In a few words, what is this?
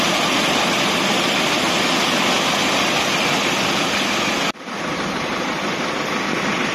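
floodwater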